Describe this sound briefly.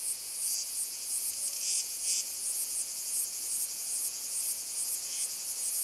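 Insects chirping in a dense, fast-pulsing high-pitched chorus that runs on without a break.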